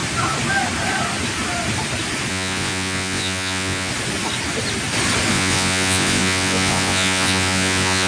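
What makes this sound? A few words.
chicken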